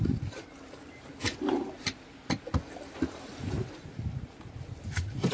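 Irregular sharp knocks and clicks with dull low thumps between them, over a faint steady hum: handling noise on the deck of a small fishing boat while the hook is baited and line let out.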